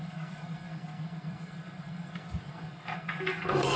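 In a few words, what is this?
stand mixer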